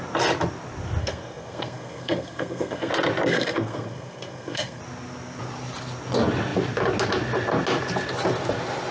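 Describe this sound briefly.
Quarter-inch socket ratchet clicking as it tightens the small bolts of a VW Beetle window regulator. A quick run of clicks comes first.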